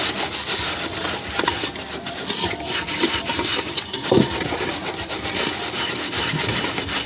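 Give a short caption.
A hand scrubs the soot-blackened outside of a metal rice pot with gritty grey paste, making a steady, rough rasping of rapid back-and-forth strokes as the soot is scoured off.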